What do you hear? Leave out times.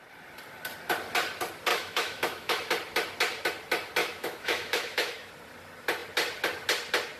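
Hammer blows on sheet steel, shaping a rust-repair panel on a pickup's bed side.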